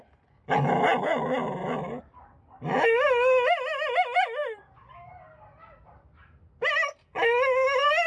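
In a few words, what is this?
dog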